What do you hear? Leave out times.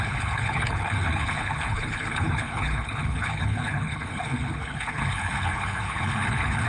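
Wind buffeting the microphone of a camera mounted on a Hobie 16 catamaran, with water rushing and splashing along the hull as it sails at speed.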